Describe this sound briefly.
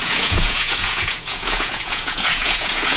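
Foil wrappers of Panini Select trading-card packs crinkling as the packs are handled and ripped open, in irregular bursts.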